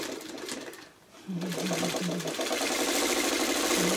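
Electric sewing machine stitching a seam through quilt fabric pieces: it starts about one and a half seconds in and runs steadily with an even, rapid stitch rhythm.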